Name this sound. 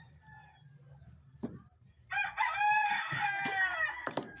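rooster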